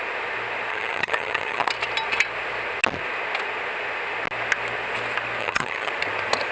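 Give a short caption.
Steady hiss of a moving car's road and wind noise, picked up by a dashcam inside the cabin.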